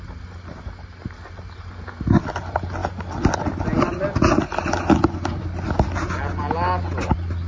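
Ridden horse moving across a sand pen: scattered knocks of hooves and tack, irregular and about a second apart, from about one and a half seconds in, over a steady low hum. An indistinct voice comes in near the end.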